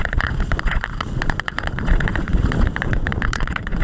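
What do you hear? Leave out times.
Wind buffeting the microphone over a continuous rumble and many small knocks and rattles from a camera carried along on a bicycle ride over bumpy, leaf-covered forest ground.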